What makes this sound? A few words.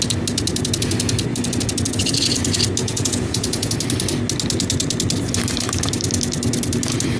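paint dabbing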